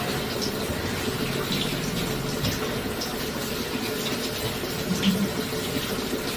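Kitchen tap running steadily into the sink as something is washed by hand, with a few faint knocks and clinks.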